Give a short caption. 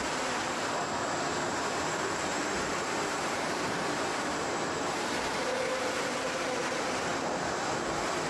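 Large-format UV flatbed printer running as it prints: a steady mechanical noise.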